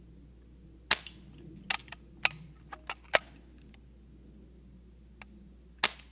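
Daisy Grizzly BB gun being test-fired: a sharp snap about a second in and another near the end, with a run of smaller sharp clicks between them.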